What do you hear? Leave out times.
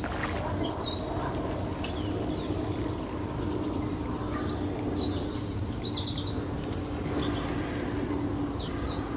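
Songbirds singing in three bouts of quick, high chirping notes, over a steady low background rumble with a faint constant hum.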